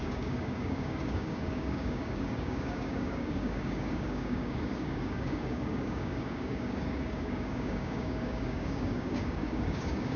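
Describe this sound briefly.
Inside a moving Ursus city bus: steady rumble of the bus under way, with a few short knocks or rattles from the cabin.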